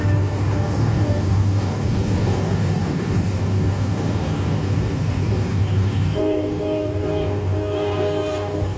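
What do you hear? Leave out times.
Freight train rolling past close by, a steady heavy rumble of wagons on the rails.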